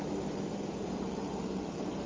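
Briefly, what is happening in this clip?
JCB 3DX backhoe loader's diesel engine running steadily under load as the machine works loose earth.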